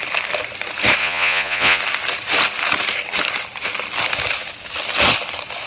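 Paper bag of Quikrete fast-setting concrete mix crinkling and rustling as the dry mix is shaken out of it into a post hole, with repeated sharp crackles about once a second.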